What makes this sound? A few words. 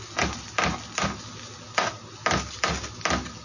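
knife chopping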